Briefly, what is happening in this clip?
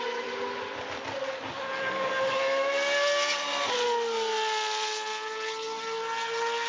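A formula racing car's naturally aspirated V8 running at high revs on track. The note climbs and falls through gear changes.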